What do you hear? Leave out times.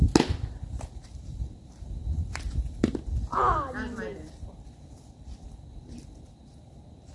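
A few sharp pops of a baseball smacking into a leather glove during a game of catch.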